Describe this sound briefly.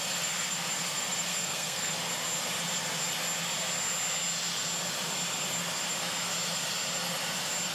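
Marine One, a Sikorsky VH-3 Sea King helicopter, running on the ground with its rotors turning: a loud, steady turbine-and-rotor noise with a thin high whine throughout.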